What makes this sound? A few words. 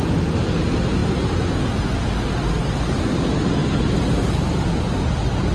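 blower dryer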